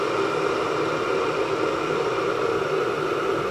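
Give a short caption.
Russell Hobbs 23911 stainless steel electric kettle heating one cup of water toward the boil.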